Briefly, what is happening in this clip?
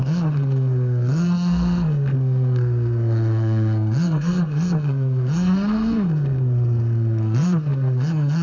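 RC car's motor, heard close from a camera mounted on the car, whining as it is throttled: the pitch rises and falls in quick repeated surges.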